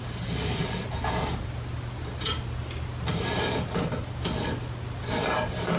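Pencil scratching on the wooden headstock of a resonator guitar neck as a template outline is traced onto it, in short irregular strokes, with a sharp tap about two seconds in.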